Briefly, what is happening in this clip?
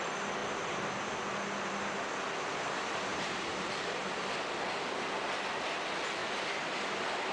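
R42 subway train pulling out of the station and picking up speed, its wheels and motors making a loud, steady running noise on the rails.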